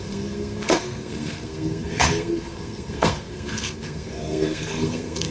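A blade chopping into a banana plant's trunk: three sharp strokes about a second apart, stabbing the stem so that the plant falls without damaging the bunch.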